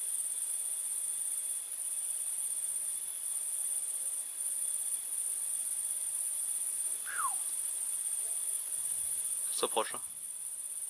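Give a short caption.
Crickets trilling in a continuous, high-pitched chorus at night.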